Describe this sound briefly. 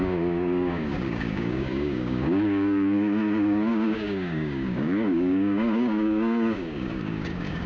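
Motocross bike engine being ridden hard, revving up and dropping back over and over as the throttle is opened and closed.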